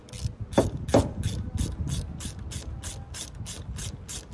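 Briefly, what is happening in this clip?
Hand ratchet wrench clicking as fasteners on a car's AC condenser are undone.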